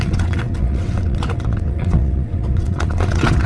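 A person chewing a mouthful of food close to the microphone: small irregular wet clicks and smacks, with two louder ones, over a low steady hum.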